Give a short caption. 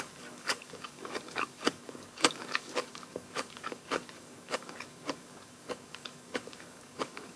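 Close-miked chewing and crunching of papaya salad with crisp raw vegetables.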